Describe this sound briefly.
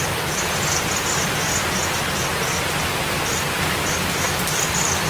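Rainforest ambience: a steady hiss of the wet forest.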